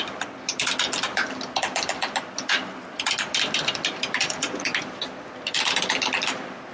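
Computer keyboard typing, faint, in short runs of rapid keystrokes with brief pauses between them.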